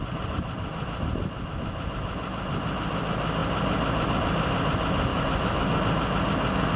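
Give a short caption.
International VT365 6.0L V8 turbo diesel of a Ford F650 service truck running steadily while its crane boom is raised.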